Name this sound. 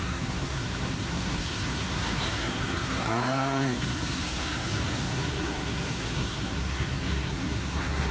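rain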